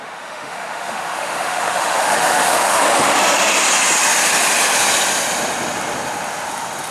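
City bus driving past close by: its engine and tyre noise swells to a peak about halfway through, then fades as it moves away.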